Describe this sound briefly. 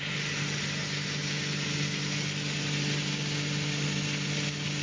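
Electric cereal mill running steadily, grinding grain: a constant motor hum with an even hiss of the milling over it.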